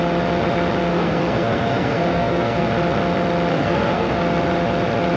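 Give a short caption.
Ultralight aircraft engine droning steadily in flight.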